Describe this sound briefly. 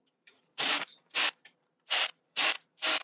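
A cordless DeWalt drill/driver in short bursts, backing screws out of a sheet-metal rack case, mixed with clinks and scrapes of screws and metal parts being handled.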